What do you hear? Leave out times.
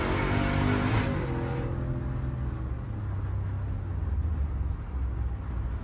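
Supercharged LT5 V8 engine of a swapped 1993 Chevy pickup heard from inside the cab: a steady, loud low drone while cruising on the highway.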